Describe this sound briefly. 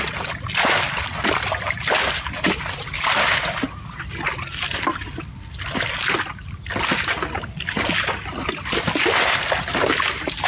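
Shallow muddy pond water sloshing and splashing in repeated irregular scoops, as it is bailed out with a plastic bucket and by hand.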